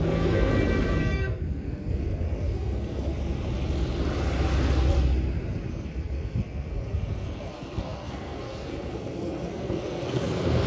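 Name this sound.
tractor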